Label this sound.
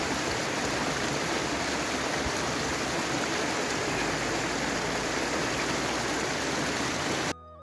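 stream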